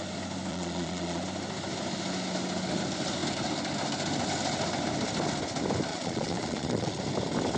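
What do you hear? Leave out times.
Kubota rice combine harvester's engine running steadily as the machine cuts its way through standing rice, a steady low hum under a wide mechanical noise.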